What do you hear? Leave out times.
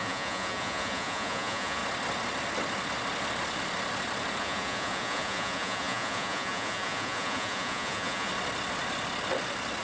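Caterpillar C12 inline-six diesel of a semi truck running steadily to power its knuckle boom crane's hydraulics, with a steady high whine over the engine and a few short clicks as the boom is moved.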